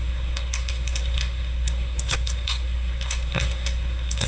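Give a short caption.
Computer mouse clicking repeatedly as faces are selected one by one.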